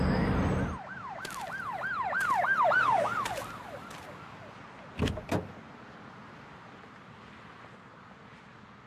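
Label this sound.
car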